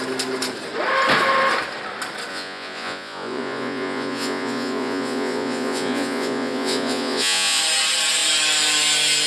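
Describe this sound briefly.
A fully automatic double-wire chain link fence machine running, with a steady motor hum under mechanical clicking and clatter.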